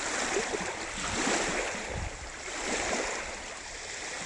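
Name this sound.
water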